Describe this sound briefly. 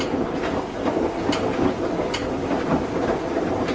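Samsung Eco Bubble front-loading washing machine's drum turning the wet laundry in the wash phase of a 90 °C cotton cycle: a steady swishing tumble with a few sharp clicks.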